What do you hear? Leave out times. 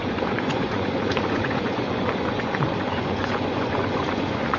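Papaya gulai (curry) at a rolling boil in a deep pan: steady bubbling and popping, with a few sharp clicks here and there.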